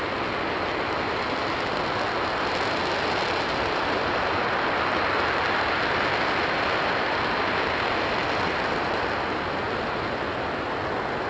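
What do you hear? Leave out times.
RS-25 liquid-hydrogen/liquid-oxygen rocket engine firing steadily in a hot-fire test.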